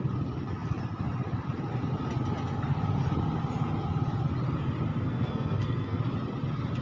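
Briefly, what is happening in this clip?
Motor vehicle engine running steadily at low speed, heard from aboard the vehicle in street traffic, with a steady thin whine above the engine note.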